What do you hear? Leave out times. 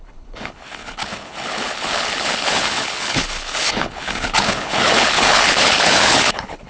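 Cordless drill-driver run in several short bursts, driving screws; one run drops in pitch as it slows. Later comes a run of clicks.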